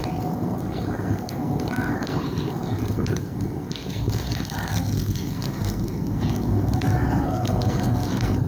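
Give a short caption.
Small paper fire on the ground burning down, crackling faintly with scattered sharp little pops.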